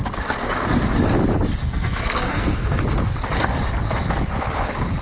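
Wind buffeting an action camera's microphone during a fast mountain-bike descent, with tyre noise on a dusty dirt trail and scattered knocks and rattles from the bike over bumps.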